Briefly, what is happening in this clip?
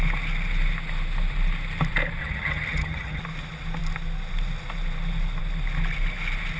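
Steady rush of airflow over the microphone of a camera mounted on a hang glider in flight, with occasional sharp clicks.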